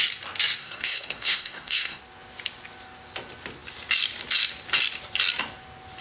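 Ratchet wrench clicking in short strokes, about two or three a second: a run of six, a pause of about two seconds, then four more. The strokes are tightening the cable fitting on the locker's differential cover.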